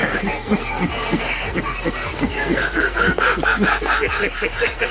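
News anchors laughing hard, a long run of short, quick laughs, about five a second.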